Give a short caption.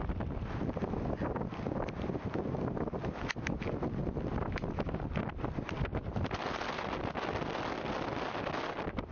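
Strong wind buffeting the microphone: a loud, continuous rushing rumble with gusty crackles.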